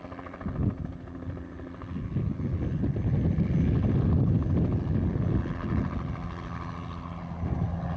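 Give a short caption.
Bell 206B-3 JetRanger III helicopter flying low on spraying passes: the beat of its two-blade main rotor and the run of its turbine engine.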